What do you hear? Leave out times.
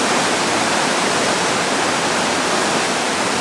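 Steady rushing of a waterfall plunging down a rock cliff into a fast-flowing river, the falling and running water making one continuous even roar.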